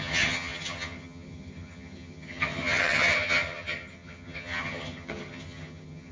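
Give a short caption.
Scattered metal clunks and scrapes of an air-conditioning condenser being landed and shifted on the roof off a ladder hoist.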